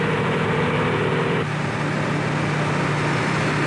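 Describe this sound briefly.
Motorhome engine and road noise, a steady drone while cruising along a highway.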